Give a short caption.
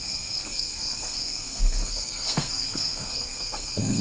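Crickets chirping in a steady, pulsing high chorus.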